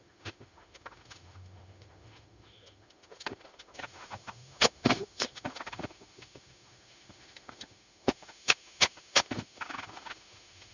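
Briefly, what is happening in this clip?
Battery-powered staple gun firing small brads into glued, mitred black particleboard, tacking the shelf box together while the glue sets.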